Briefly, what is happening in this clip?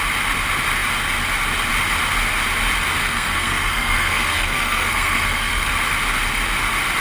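Suzuki 4WD driving at speed along hard beach sand: a steady rush of wind and road noise over a low engine drone, with wind buffeting the microphone.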